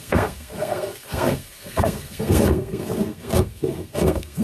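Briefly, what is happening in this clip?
Wood being sawn by hand. A few scattered knocks come first.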